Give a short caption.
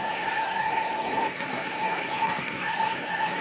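Axial SCX6 1/6-scale RC crawler's electric motor and gearing whining at a steady pitch as it creeps along, with small clicks of tyres on gravel.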